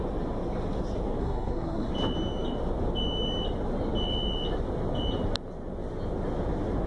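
Door-closing warning beeps of a CSR electric train: four short high beeps about a second apart, the last one shorter, then a sharp knock as the doors shut. A steady low rumble fills the car throughout.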